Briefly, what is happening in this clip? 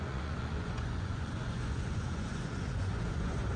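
Steady city street traffic.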